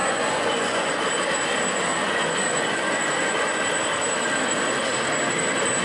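O gauge model diesel locomotives hauling a long train of wagons along the track, making a steady rolling rumble of wheels on rail.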